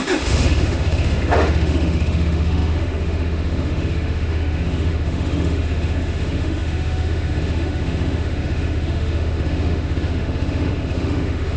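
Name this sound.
loader engine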